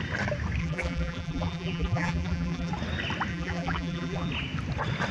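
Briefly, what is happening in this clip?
Otters splashing and paddling in a shallow muddy ditch: faint small splashes and lapping water.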